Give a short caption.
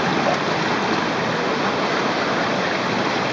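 Shallow river water running and trickling over a rocky bed, a steady rushing sound, with a few sharp ticks scattered through it.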